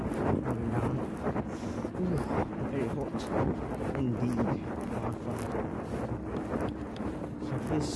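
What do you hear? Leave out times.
Wind buffeting and fabric rubbing on a phone microphone taped to a cyclist's shirt while the bike coasts fast downhill, a dense rushing crackle.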